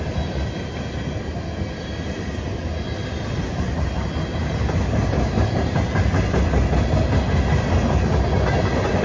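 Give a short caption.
Freight train tank cars rolling past, steel wheels clicking over the rail joints. The noise rises and falls as the cars go by.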